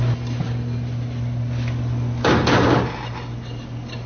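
Cast iron Dutch oven and its metal lid lifter knocking on a stainless steel table: a short clatter of metal knocks about halfway through.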